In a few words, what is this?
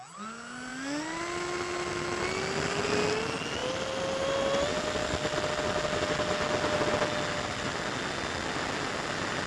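electric ducted fan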